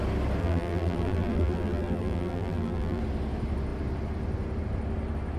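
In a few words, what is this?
truck engine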